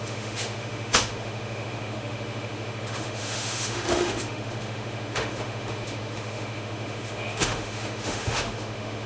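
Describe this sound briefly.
A steady low electrical hum with scattered knocks and clunks of things being handled and set down.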